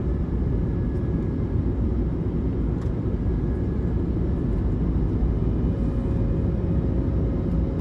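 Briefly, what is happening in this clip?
Cabin noise of an Airbus A321neo on short final: a steady rush of air and engine noise from its Pratt & Whitney geared turbofans, with a faint steady whine.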